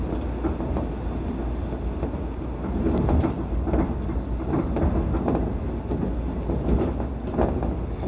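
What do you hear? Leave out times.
Shonan Monorail suspended (SAFEGE) train running along its overhead track, heard from inside the driver's cab.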